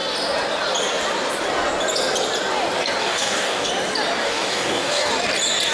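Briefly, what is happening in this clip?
Basketball game on a hardwood court.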